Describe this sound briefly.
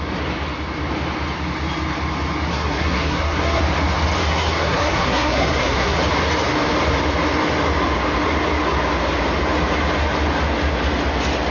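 A BNSF diesel freight train passing close by: the locomotive's engine running and its wheels rolling on the rails.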